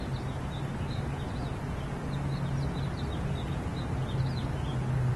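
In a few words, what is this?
bird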